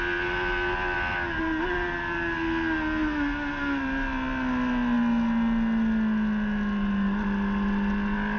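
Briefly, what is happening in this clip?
Honda CBR1000RR SP Fireblade's inline-four engine running hard on a track lap, with a rush of wind.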